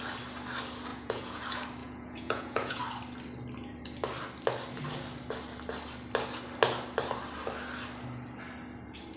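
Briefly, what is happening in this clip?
A metal spoon stirring thick semolina batter with chopped carrots and beans in a stainless steel pan: wet stirring sounds with irregular clinks of the spoon against the pan, over a faint steady hum.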